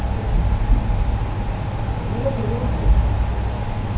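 Marker pen drawing short strokes on a white writing surface: a few faint scratchy strokes over a steady low rumble.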